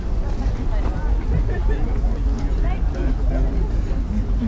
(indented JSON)
{
  "title": "Füsseldorf, fair, parking area, flee market - düsseldorf, fair, parking area, flee market",
  "date": "2009-07-05 11:59:00",
  "description": "sunday flee market atmo plus aeroplane landing approach\nsoundmap nrw: social ambiences/ listen to the people in & outdoor topographic field recordings",
  "latitude": "51.27",
  "longitude": "6.72",
  "altitude": "34",
  "timezone": "Europe/Berlin"
}